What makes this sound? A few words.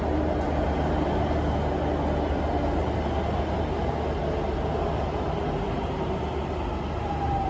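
metro train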